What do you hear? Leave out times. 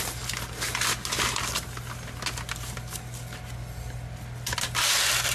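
Dry rice poured from a plastic bag into a metal roasting pan of frozen vegetables: crinkling of the bag and grains pattering.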